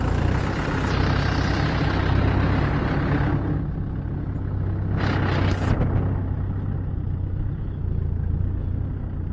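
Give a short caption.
Farm tractor's diesel engine running steadily, heard from the driver's seat.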